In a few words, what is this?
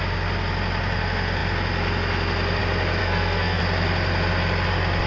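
tractor engine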